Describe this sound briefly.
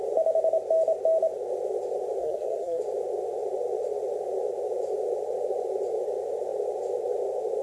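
6-metre amateur radio receiver in CW mode, its hiss narrowed by a 500 Hz filter.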